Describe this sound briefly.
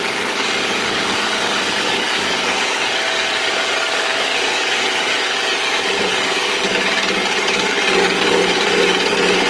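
Mill/lathe combination machine running its milling spindle while an end mill cuts a metal block: a steady motor whine mixed with cutting noise.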